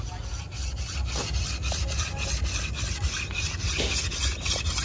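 Dry corn husks and leaves rustling as ears of corn are handled, a quick run of scratchy rustles several times a second.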